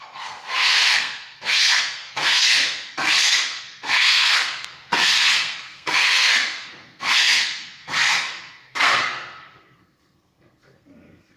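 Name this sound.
rubbing pad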